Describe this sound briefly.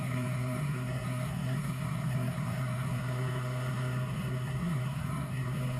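49cc Minarelli two-stroke scooter engine (1E40QMB) breathing through a Leo Vince ZX tuned expansion-chamber exhaust, cruising at a steady high RPM with an even drone that holds one pitch. The engine is held near its peak of about 7,900 RPM, at the top of its narrow 7,500–7,900 RPM powerband.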